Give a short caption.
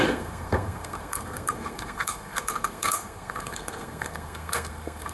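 Feeler gauge blade clicking and scraping against the valve adjuster screw and rocker arm in the open inspection port of a Keeway RKS125's single-cylinder engine head, as the 0.08 mm valve clearance is checked: scattered light metal clicks and ticks at an uneven pace.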